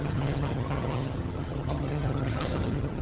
essen, main station, track 6
Am HBF Gleis 6. Der Klang von rollendem Gepäck. Die Rolltreppe die zum Gleis führt und eine Durchsage.
Sound of rolling luggage, the moving staircase leading up to track 6, - an announcement.
Projekt - Stadtklang//: Hörorte - topographic field recordings and social ambiences